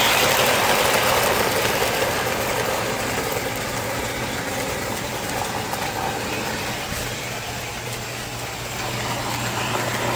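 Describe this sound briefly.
Model trains running around a layout, the sound of their motors and wheels on the track growing louder each time a train passes close by.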